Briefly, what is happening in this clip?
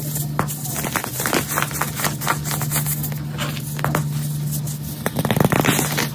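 Hands crushing and squeezing molded baking soda star shapes and loose baking soda powder.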